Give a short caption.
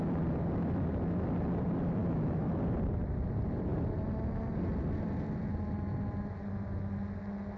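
Small camera drone's electric motors and propellers running steadily in flight, a loud hum with a few whining tones that drift slightly in pitch, mixed with rushing air noise.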